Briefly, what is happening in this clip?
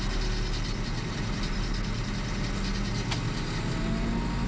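Diesel engine of a HEPCO HLB95B backhoe loader running steadily, heard from inside the cab. Its note swells up and back down a few times as the backhoe arm digs.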